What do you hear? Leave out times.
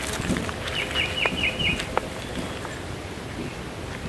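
A bird calling.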